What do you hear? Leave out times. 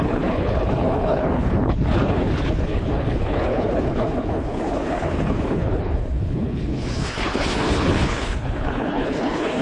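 Wind buffeting a camera microphone: a loud, steady rumble with several brief hissing surges.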